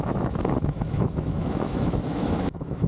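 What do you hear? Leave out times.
Strong wind buffeting the microphone, with a farm vehicle's engine running underneath; a steady, unbroken roar.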